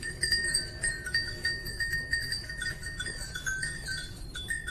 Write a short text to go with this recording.
a herd of curious goats is approaching the recordist, who himself became curious about ringing bells from afar, (Sony PCM D50, Primo EM172)